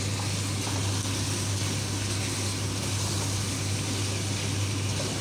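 Chicken stew sizzling in a pot as it is stirred, with a few faint spoon ticks in the first second or so, over a steady low hum.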